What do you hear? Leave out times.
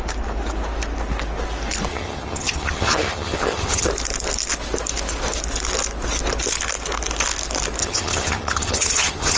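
Close-up biting and chewing of chocolate bars: soft crunches and small clicks from the mouth throughout.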